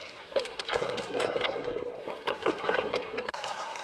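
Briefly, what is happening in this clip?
A summer toboggan sled clattering in its stainless-steel trough as it is towed uphill. Irregular sharp knocks and rattles sound over a steady rolling rumble.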